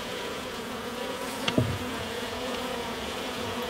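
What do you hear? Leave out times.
Honey bees buzzing in a steady, faint hum.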